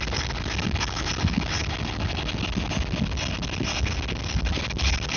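Wind buffeting the microphone on a moving motorcycle, with the motorcycle's engine and tyre noise running steadily underneath and gusts thumping now and then.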